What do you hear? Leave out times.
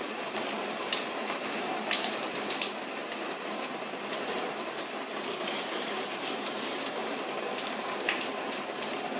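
Batter-coated okra strips deep-frying in hot oil: a steady sizzle dotted with frequent sharp crackles and pops.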